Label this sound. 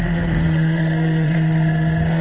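race car engine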